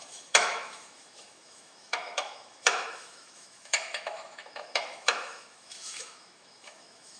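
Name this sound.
wrench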